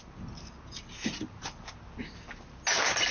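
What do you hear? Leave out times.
Hands handling a combination square and pencil against a wooden batten: scattered clicks, taps and light scratching.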